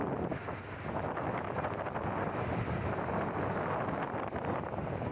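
Wind buffeting the microphone over an ATV engine running steadily as the ATV rides along.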